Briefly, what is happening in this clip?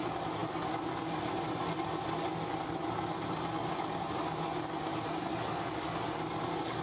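Waste-oil burner firing into a furnace: a loud, unbroken roar of the flame, with a steady hum of fixed tones beneath it.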